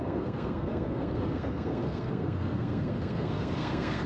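Wind rushing over the microphone on a moving motorcycle, over steady engine and road noise.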